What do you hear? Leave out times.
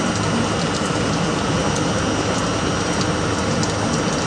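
Looftlighter electric charcoal lighter blowing superheated air into lump charcoal, a steady fan whir and hiss, while the charcoal is slow to catch.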